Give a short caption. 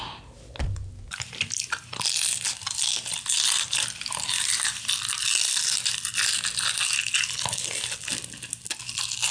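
Crunching and chewing of crispy honey-glazed fried chicken (Kyochon Honey Combo), many sharp crackles as the coated skin is bitten and chewed.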